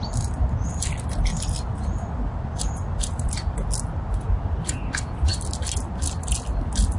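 Great tits calling: many short, high, thin notes in quick succession, some in pairs and quick runs.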